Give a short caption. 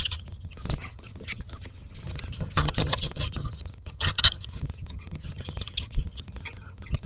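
Close-up handling noise of a hand fitting wires and terminals on a small wiring block bolted to a tractor's metal panel.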